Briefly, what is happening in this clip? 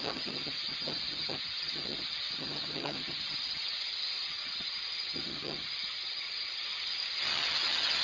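LBSC 'Terrier' 0-6-0 tank engine 662 Martello in steam: a steady hiss.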